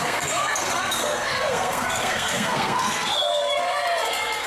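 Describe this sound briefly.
A basketball bouncing on a hardwood gym floor during play, under constant voices and shouts from players and spectators that echo in the gym.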